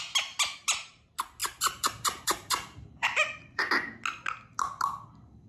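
Indian ringneck parakeet giving a rapid run of short, sharp, high-pitched squawks, about four to five a second. The run pauses briefly twice and stops about four and a half seconds in.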